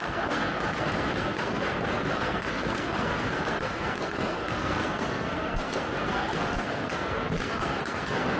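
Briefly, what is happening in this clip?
Firecrackers going off in rapid succession, a dense, unbroken crackle of many sharp small bangs overlapping one another.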